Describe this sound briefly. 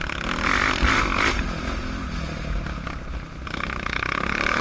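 Dirt bike engine running and revving up and down as the bike rides a bumpy dirt trail, heard from a helmet-mounted camera, with knocks and rattles from the bumps now and then.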